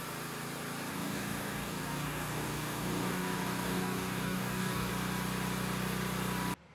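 Honda EG4500CL portable generator's single-cylinder engine running steadily, its pitch rising a little about one to two seconds in. The sound cuts off suddenly near the end.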